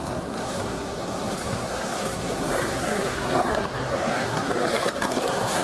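Skateboard wheels rolling steadily over a hard court surface, a continuous rough rumble, with a couple of short clicks near the end.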